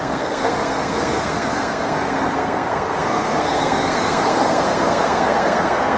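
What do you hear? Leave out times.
A train running at a station.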